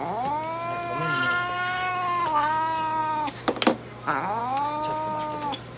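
Long-haired ginger mixed-breed cat yowling in long drawn-out meows: one of about three and a half seconds, then a shorter one of about a second and a half, with a few sharp knocks between them. The cat is calling out in protest while held down for syringe feeding.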